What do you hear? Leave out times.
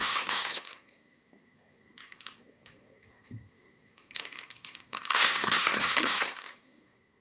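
Hand trigger spray bottle misting water.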